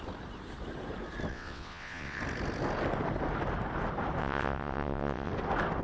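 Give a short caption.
Strong wind buffeting the microphone.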